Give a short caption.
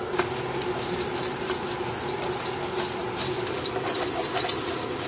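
Rice sizzling and bubbling in a hot pot as boiling bouillon water is ladled in, with a wooden spoon stirring and clicking against the pot.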